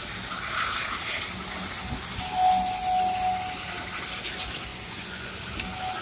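The Dixiana, a geared Shay steam locomotive, hissing steam while the train rumbles along the track, with a short high tone about two and a half seconds in.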